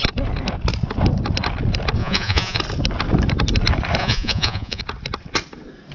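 Hurried footsteps on grass with the jostling and rattle of worn gear, a stream of uneven knocks and thumps over a low rumble; it eases off about five and a half seconds in.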